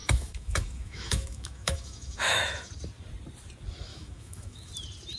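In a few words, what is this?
hand fork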